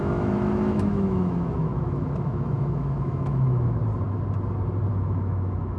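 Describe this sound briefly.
A 2014 Mazda2's 1.5-litre four-cylinder engine heard from inside the cabin under full throttle.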